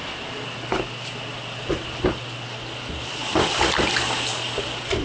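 Water splashing into a plastic basin of peeled sweet potatoes, building to a louder splashing for a couple of seconds in the second half, after a few light knocks.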